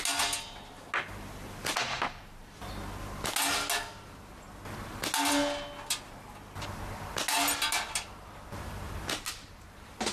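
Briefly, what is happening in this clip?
Barnett Black Widow slingshot firing 10 mm stainless steel balls at a steel target.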